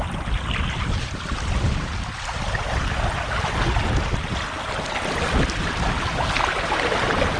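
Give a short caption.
Wind buffeting the microphone over water rushing and splashing along a sailing canoe's hull, swelling and easing with the gusts.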